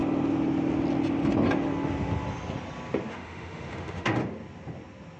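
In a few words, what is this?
car bonnet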